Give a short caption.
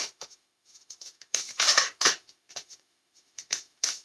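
Oracle cards being shuffled and drawn from the deck.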